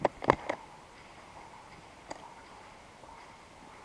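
Footsteps on a gritty, debris-strewn concrete floor: three or four sharp steps in the first second, then stillness with one faint click about two seconds in.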